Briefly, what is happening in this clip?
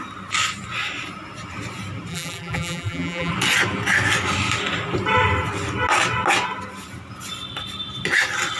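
Wooden spoon stirring and scraping through a dry, crumbly mix of fried maida flour and powdered sugar in a kadai: a rubbing scrape broken by irregular clicks and knocks of the spoon against the pan.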